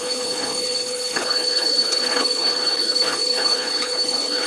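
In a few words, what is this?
drill press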